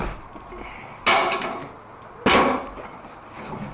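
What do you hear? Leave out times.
Irregular knocks and clanks of hand tools, a locking C-clamp and a screwdriver, being handled and set against a window sill. There are about eight sharp strikes, unevenly spaced.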